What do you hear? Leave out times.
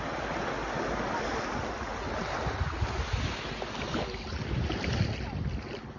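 Small waves washing up onto a sandy beach in a steady surf wash, with wind buffeting the microphone in uneven low rumbles.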